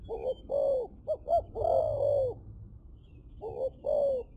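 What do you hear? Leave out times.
Spotted dove cooing over and over in short repeated coo phrases, one phrase after another.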